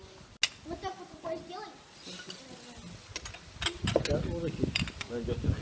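Indistinct voices of people around a dinner table, with scattered sharp clicks and knocks of tableware. The sound cuts out briefly about half a second in.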